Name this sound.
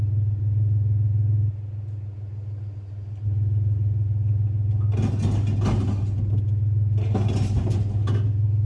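truck engine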